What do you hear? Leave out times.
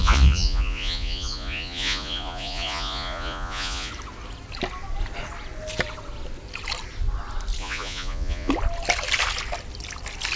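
Liquid poured from a small plastic cup into a water-filled fish tank, splashing in a string of short pours.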